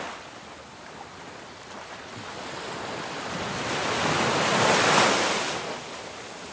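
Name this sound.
ocean waves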